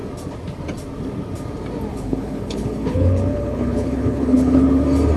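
Ten-wheeler truck's diesel engine running, a low rumble that swells about three seconds in, with scattered light clicks.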